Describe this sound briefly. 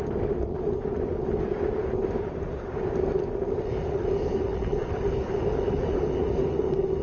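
Wind rushing over an action camera's microphone with road-bike tyre noise on asphalt at about 30 km/h: a steady, loud rushing rumble.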